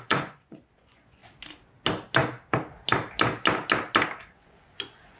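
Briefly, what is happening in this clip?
A hammer taps a punch to knock a throttle-spindle bearing out of a Dellorto DHLA carburettor body.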